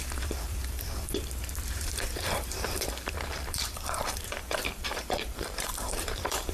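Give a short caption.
A person chewing and biting curried meat off the bone: irregular wet mouth clicks, smacks and crunches, one after another.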